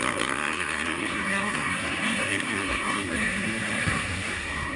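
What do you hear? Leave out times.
Motocross bike engine heard from on board, revving up and down repeatedly as the rider works the throttle around the track.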